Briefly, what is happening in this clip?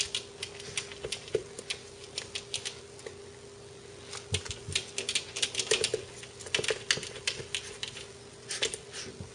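A puppy's claws and paws tapping and scratching rapidly and irregularly against a glass door.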